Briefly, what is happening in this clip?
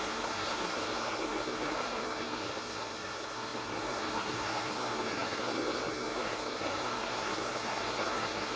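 Freight train of tank wagons rolling past: a steady rumble and rush of wheels on rail, slowly getting quieter as the train goes by.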